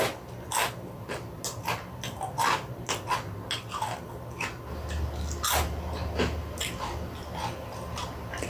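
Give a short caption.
Close-up crunching of crispy puffed snacks, honey twists and Cheetos, being bitten and chewed.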